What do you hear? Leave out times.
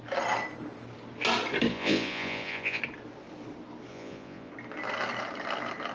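Shelled English peas scooped with a coffee cup from a plastic bowl and poured through a plastic canning funnel into glass pint jars: repeated rattling pours of peas into the glass, broken by sharp clinks of the cup and funnel against the jars.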